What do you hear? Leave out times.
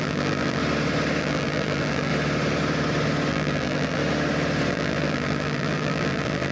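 de Havilland Chipmunk's Gipsy Major four-cylinder inline piston engine and propeller droning steadily in flight, heard from inside the cockpit with the rush of the slipstream.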